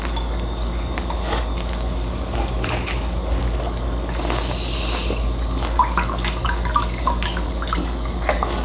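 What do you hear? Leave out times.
Two people eating pani puri with chopsticks.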